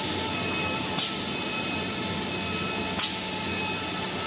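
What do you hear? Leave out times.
Toilet-paper roll packing machine running.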